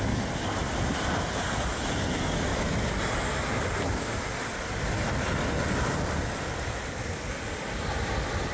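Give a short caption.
Small waves breaking and washing up a sandy beach.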